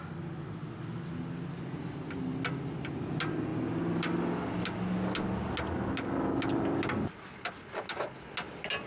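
A motor vehicle engine running close by, growing a little louder, then cutting off abruptly about three-quarters of the way through. Sharp metallic clicks and taps of hand tools on metal from about two and a half seconds in, several in quick succession after the engine stops.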